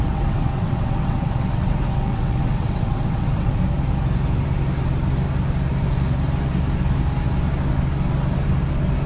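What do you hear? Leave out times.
Interior noise at the front of a Deutsche Bahn train: a steady low drone.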